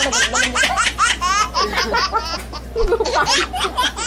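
Women laughing together hard, in quick high-pitched bursts. The laughter eases off midway and rises again near the end.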